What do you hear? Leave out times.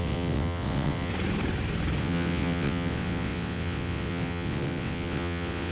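MV-22B Osprey tiltrotors in helicopter mode, their twin proprotors and Rolls-Royce turboshaft engines giving a steady, loud rotor noise heavy in the low end, its tone changing slightly a couple of times.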